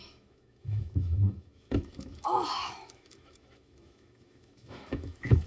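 Phone handling noise as the phone is moved and repositioned: dull bumps about a second in, a sharp knock at about two seconds, and more knocks near the end, with a short breathy sound in between.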